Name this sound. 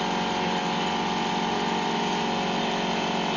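vacuum pump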